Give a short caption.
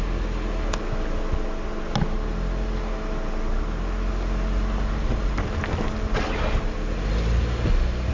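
Car driving slowly over a rocky dirt road.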